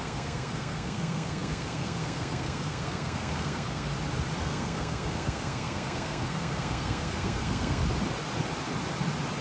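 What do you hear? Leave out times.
Storm wind of about 41 mph gusting hard, with rain, buffeting the phone's microphone in a steady rush with a heavy low rumble.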